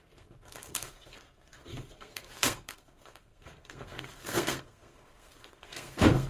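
Gift wrapping paper being torn and crumpled off a cardboard toy box, in a series of short rips one to two seconds apart, the loudest near the end.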